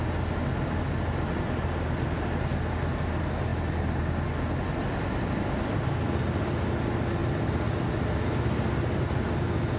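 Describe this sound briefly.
Engine and propeller of a single-engine light airplane in flight, heard inside the cabin as a steady drone.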